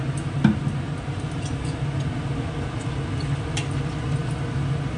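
A steady low kitchen hum, with a single light metal knock about half a second in as a steel bowl is tipped against the iron kadai to pour in cornflour slurry and rinse water.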